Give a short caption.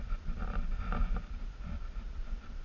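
Low rumble of wind on a GoPro's microphone.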